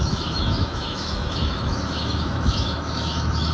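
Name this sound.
bird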